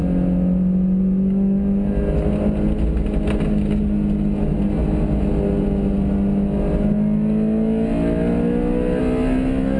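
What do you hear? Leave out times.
Car engine under load on a race track, heard from inside the cabin over a steady low road rumble.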